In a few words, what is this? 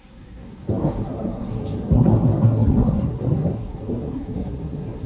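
rumble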